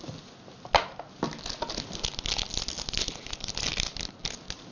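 Foil booster pack wrapper of the One Piece Card Game being torn open and crinkled. A couple of sharp clicks come about a second in, then a dense crinkling for a couple of seconds.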